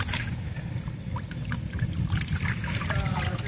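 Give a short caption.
Knife scoring a jaraqui fish: a run of small, irregular cutting clicks and scrapes as the flesh is cut across to break up its fine bones.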